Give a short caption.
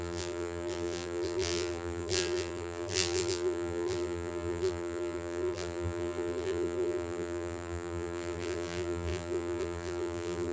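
A steady low hum with a faint, thin high tone above it, broken by a few short sharp clicks and knocks.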